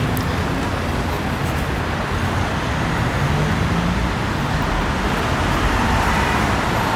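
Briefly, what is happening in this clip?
Steady city road traffic: motor vehicles passing continuously.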